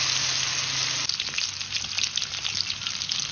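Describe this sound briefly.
Sausages dropped into hot oil in a steel wok over a wood fire.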